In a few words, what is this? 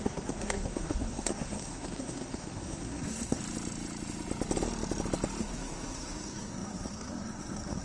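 motorcycle engine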